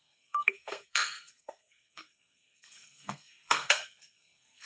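Stainless-steel kitchenware being handled: irregular short clinks and knocks of a steel cup, spoon and mixing bowl being picked up and set down, a few with a brief ring or scrape.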